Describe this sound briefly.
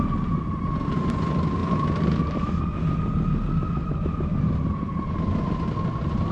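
Conveyor sled lift (magic carpet) running: a low rumble of the moving belt with a steady whine that wavers slowly up and down in pitch.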